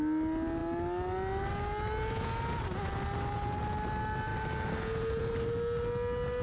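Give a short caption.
Race motorcycle engine heard from on board.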